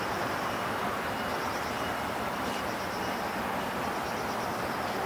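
Steady outdoor background noise with a faint, high, rapidly pulsing buzz above it.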